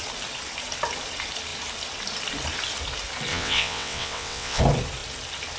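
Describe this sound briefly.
A wooden spoon scooping and scraping chicken curry in a terracotta cazuela and tipping it into a clay serving dish. Soft clay knocks come a few times.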